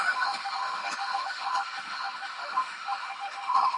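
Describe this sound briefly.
Small tabletop roulette wheel spun by hand, its ball running around the bowl with a steady rattling whir that slowly fades.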